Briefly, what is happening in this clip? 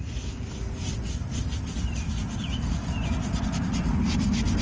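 Scrubbing and rubbing on the car's surfaces during cleaning, with scattered knocks and clicks.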